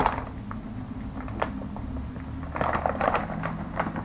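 Lay's Kettle Cooked chip bag crinkling as it is handled, in short spells of rustling at the very start and again around three seconds in.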